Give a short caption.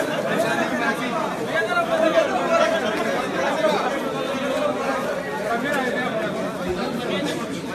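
Crowd chatter.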